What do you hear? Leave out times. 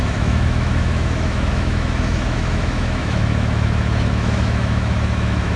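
Lorry diesel engine running steadily to drive a Hiab crane's hydraulics.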